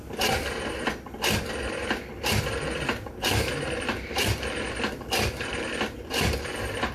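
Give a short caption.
Rotary dial of a Western Electric Model 500 telephone being dialed digit after digit.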